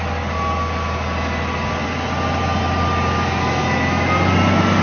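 Wheel loader's diesel engine running steadily as the loader pushes snow with its bucket, with a thin whine over it that creeps up in pitch; the sound grows slightly louder toward the end.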